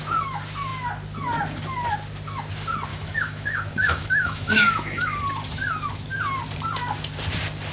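Four-week-old American Staffordshire terrier puppy whimpering over and over in rough play with an adult dog, short high falling squeals about two a second. A steady low hum runs underneath, and there is a sharp knock about halfway through.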